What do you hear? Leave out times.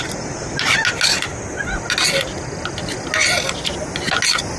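A spoon and knife clicking and scraping on a wooden cutting board as chopped tomatoes are gathered into a small plastic bowl: irregular sharp taps.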